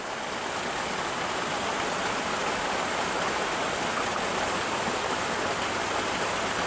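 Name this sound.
river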